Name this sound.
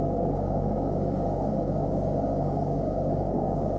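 hum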